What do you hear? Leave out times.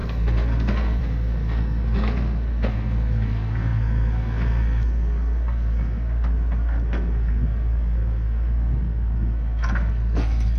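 Hitachi hydraulic excavator's engine running steadily.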